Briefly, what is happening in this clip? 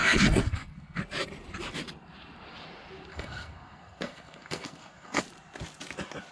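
RIDGID 600-I hand-held power drive cutting a thread on iron pipe held in a pipe vise, run dry without thread-cutting oil.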